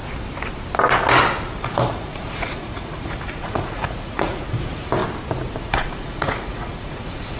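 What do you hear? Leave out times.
Tarot and oracle cards being gathered up and laid down on a table: soft slides, taps and light clicks of card stock at irregular intervals.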